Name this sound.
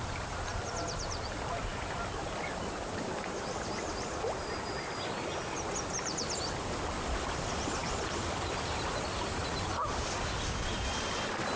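goose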